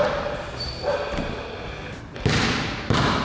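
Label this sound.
basketball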